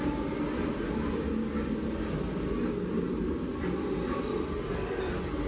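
Disneyland Railroad steam train running, a steady loud rumble.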